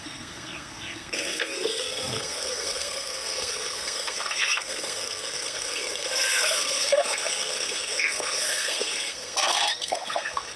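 Duck curry sizzling and bubbling in a metal pot over a wood fire, midway through its slow-frying (kosha), while a metal slotted spatula stirs and scrapes through it. Near the end come a few sharp metal clanks.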